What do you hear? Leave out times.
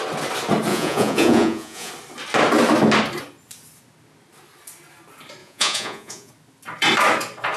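Metal clatter and scraping as steel control cables are handled and fed through a Vespa's pressed-steel body, with many sharp knocks and several long stretches of rubbing.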